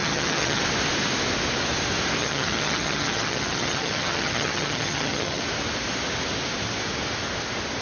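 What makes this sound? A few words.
waterfall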